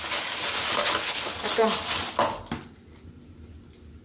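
Packaging rustling and crackling as items are unwrapped from a cake-decorating kit, with scattered sharp crackles; the rustling stops a little under three seconds in.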